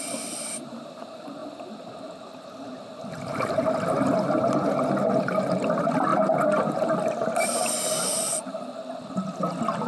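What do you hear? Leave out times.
A scuba diver breathing through a regulator underwater.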